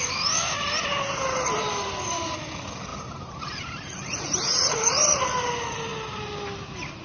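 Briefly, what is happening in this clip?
Electric RC monster truck's motor whining in several bursts, rising in pitch as it speeds up and falling as it slows.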